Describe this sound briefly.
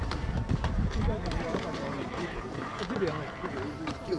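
Voices of several people talking, children among them, with footsteps on the suspension bridge's deck.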